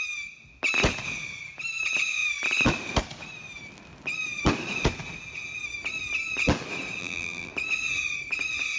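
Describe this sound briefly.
Fireworks going off in quick succession: a high, wavering whistle runs almost without a break over sharp bangs and crackling. The whistle drops out briefly a few times.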